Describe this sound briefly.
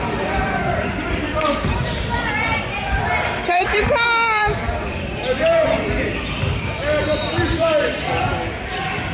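A basketball bouncing on a hardwood gym floor a few times, over the echoing chatter of spectators in a large gym.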